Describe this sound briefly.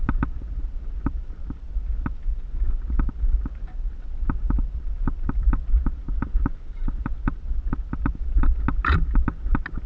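Mountain bike jolting along a rough dirt singletrack: a dense run of clattering knocks and rattles over a steady low rumble.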